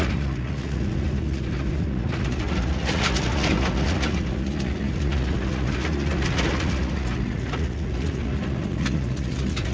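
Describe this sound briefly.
Rally car engine driven hard, its pitch repeatedly climbing and dropping through gear changes, heard from inside the cabin. Frequent clicks and knocks of gravel strike the car over the steady road noise of the loose, icy gravel surface.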